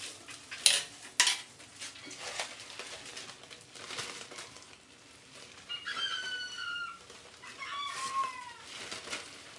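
A few sharp clicks in the first half, then two drawn-out animal squeals with falling pitch, about six and eight seconds in.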